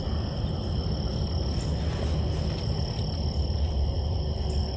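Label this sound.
goose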